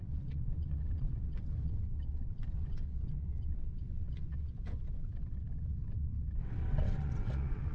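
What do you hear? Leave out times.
Steady low rumble of a Suzuki Ignis's engine and tyres, heard from inside the car's cabin while driving.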